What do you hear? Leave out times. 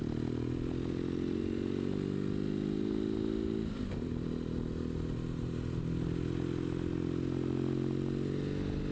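BMW R1200GS boxer-twin engine running under way, heard from the rider's seat.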